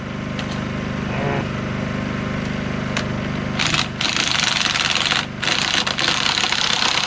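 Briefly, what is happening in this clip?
Makita LXT cordless impact wrench hammering on an alternator pulley nut: a few short bursts.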